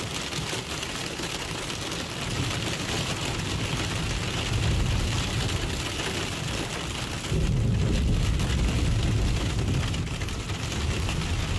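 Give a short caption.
Freezing rain and sleet pattering on a car's glass, a steady hiss heard from inside the car.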